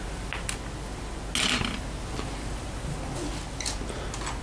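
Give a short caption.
Small handling noises of tools and parts on a workbench.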